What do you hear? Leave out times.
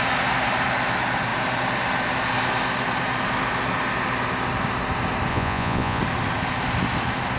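John Deere 1177 combine harvester running steadily as it cuts barley, a continuous drone with no change in pace.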